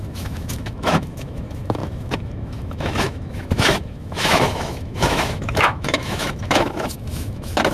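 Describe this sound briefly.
Irregular clicks, knocks and short scrapes of metal being handled on a bare steel griddle plate.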